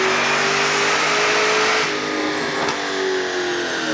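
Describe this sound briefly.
Cadillac CTS-V's supercharged 6.2 L V8, breathing through a Corsa axle-back exhaust, making wide-open dyno pulls. It runs steadily.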